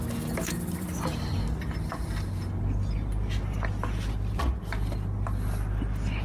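Scattered metallic clinks and knocks of car parts and tools being handled while a part is pushed into place during a water pump installation, the loudest knock about four and a half seconds in. A steady low hum runs underneath.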